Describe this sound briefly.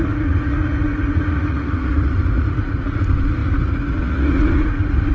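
Dirt bike engine running at a steady cruising speed on a gravel trail.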